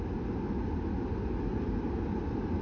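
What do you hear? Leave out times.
Steady low rumble of a car heard from inside its cabin, road and engine noise.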